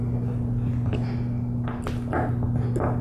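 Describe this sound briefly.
A screwdriver turning the screws that hold a small trimmer carburetor together, with a few short metallic clicks and taps.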